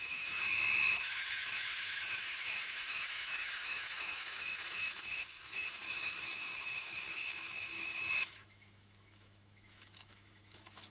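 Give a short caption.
A metalworking lathe turns a wooden blank while a cutting tool shaves it, a steady high hiss over the machine's low hum.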